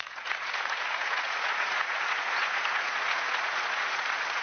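Large audience applauding, swelling up within the first half second and then holding steady.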